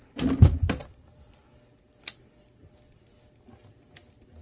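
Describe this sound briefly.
Close handling noise against the phone's microphone.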